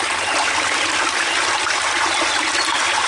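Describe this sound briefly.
Running water, a steady rushing hiss, in several short clips cut one after another; in one of them the rush swells and fades.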